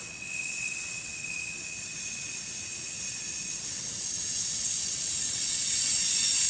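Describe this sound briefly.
Freight cars rolling past on steel wheels, with high-pitched wheel squeal over a low rumble.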